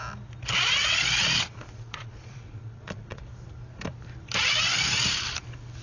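Makita cordless impact driver running in two bursts of about a second each, about four seconds apart, backing out the screws of a motorcycle air-box cover, with a few light clicks of tool and screw handling between them.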